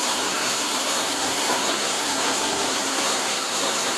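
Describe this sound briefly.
TaylorMade Burner 9.5° driver striking golf balls off a tee.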